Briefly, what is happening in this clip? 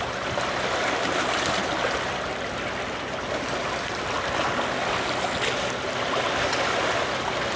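River current washing and splashing against shoreline rocks.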